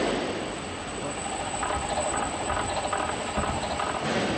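Steel pinion on an electric drive turning against a pillar jib crane's larger slewing gear, the teeth meshing with a squeal and a run of short, regular clicks.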